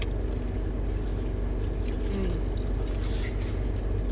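Close-up chewing and biting of crunchy pizza crust, soft crackly crunches over a steady low hum.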